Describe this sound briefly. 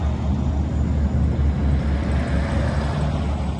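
Class 156 diesel multiple unit pulling away and passing close by.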